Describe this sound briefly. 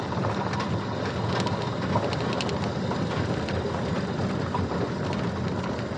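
Car driving on a gravel road, heard from inside the cabin: steady tyre and engine noise with scattered small ticks and crunches of gravel under the tyres.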